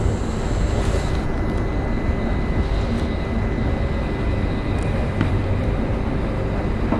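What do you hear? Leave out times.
Interior running noise of a Class 707 Desiro City electric multiple unit under way: a steady low rumble of wheels on rail, with a faint steady high whine and occasional light clicks.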